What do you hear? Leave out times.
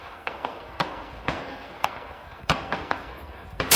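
Gunshots on an open shooting range.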